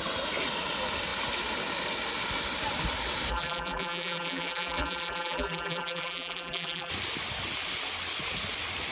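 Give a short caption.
Garden fountain splashing: jets of water falling steadily into its pool, a continuous even hiss.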